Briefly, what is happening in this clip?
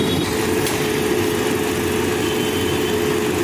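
Manitou-Terex TLB 844S backhoe loader's diesel engine running steadily under load as the backhoe arm lifts and swings its bucket, with a steady hum.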